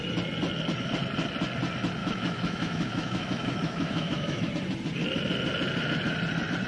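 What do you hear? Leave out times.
Instrumental passage of raw death/black metal on a lo-fi demo tape recording: heavily distorted guitars holding droning notes over fast, relentless drumming.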